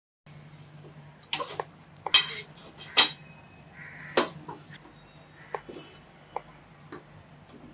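A spatula knocking and scraping against a metal pan in separate sharp clicks while ground sesame and peanut powder is stirred into melted jaggery, over a low steady hum.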